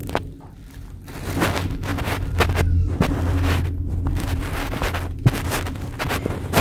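Thin plastic shopping bags rustling and crinkling as items are pulled out, with scattered sharp taps and knocks from handling.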